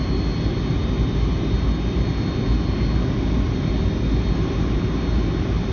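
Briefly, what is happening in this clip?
Boeing 757-200's jet engines at taxi power, heard inside the cabin over the wing: a steady low rumble with a faint high whine above it.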